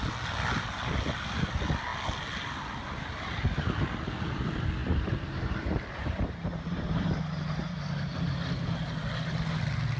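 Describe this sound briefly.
Piston engines of vintage propeller-driven fighter aircraft running and flying past, a steady low drone over a broad rush of propeller noise.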